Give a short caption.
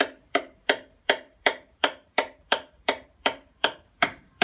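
Hammer driving nails into timber on the side of a deck: a few irregular lighter taps.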